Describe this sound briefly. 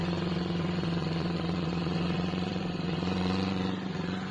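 Daihatsu Taft 4x4's engine running under load in deep mud.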